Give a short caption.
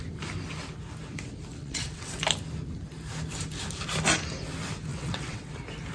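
Chef's knife slicing and trimming raw heart on a wooden cutting board: faint, irregular soft cuts with occasional taps of the blade on the board, over a faint steady low hum.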